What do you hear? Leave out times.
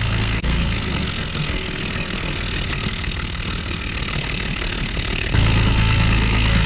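Tractor engine running steadily with a rhythmic chug.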